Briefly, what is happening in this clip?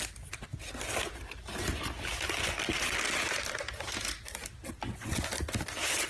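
Crumpled brown kraft packing paper crinkling and rustling as hands dig through it and pull it out of a cardboard box.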